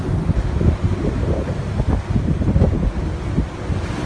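Wind buffeting the microphone in gusts, over the rush of a moving boat's churning wake and a choppy sea.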